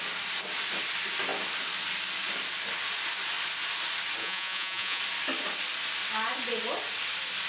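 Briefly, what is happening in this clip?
Mixed vegetables sizzling in a kadai over a high gas flame, a steady frying hiss, with a spatula scraping and stirring them now and then.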